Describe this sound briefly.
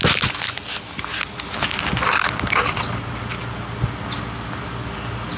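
Leaves and twigs of a shrub rustling and crackling as foliage is brushed aside.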